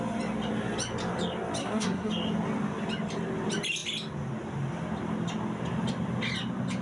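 Caged long-tailed shrike (cendet), a local bird just beginning to sing, chattering in quick, sharp high notes with one louder harsh burst a little past halfway. A steady low rumble runs underneath.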